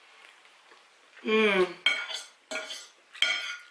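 A short hummed "mmm" with a closed mouth while chewing, then a metal fork clinking and scraping on a ceramic plate three times as noodles are gathered up.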